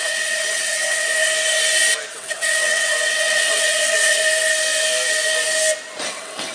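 Manx Electric Railway tram car 8's whistle sounding two long, hissy blasts, with a short break between them, the second ending about two-thirds of the way in. After that the tram runs on quieter over the rails.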